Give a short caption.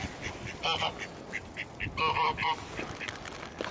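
White domestic geese honking in short calls.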